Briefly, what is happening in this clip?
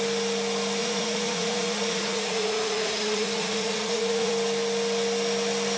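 Numatic George wet-and-dry vacuum running steadily while its hand tool is worked back and forth over a wet stain on carpet.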